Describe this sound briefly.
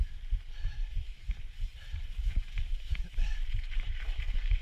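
Bicycle ridden fast over a rutted snow-and-dirt trail: a steady low rumble of tyres on rough snow and wind buffeting the handlebar-mounted microphone.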